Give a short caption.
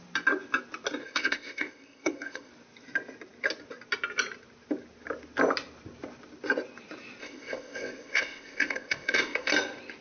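Irregular light metallic clicks and clinks, some ringing briefly, as a steel axle rod is slid through a painted pressed-steel toy track frame and the stamped steel wheels are fitted onto it.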